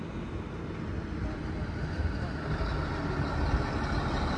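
Diesel engine of a fire-department tanker truck running as the truck rolls slowly toward the listener, growing steadily louder.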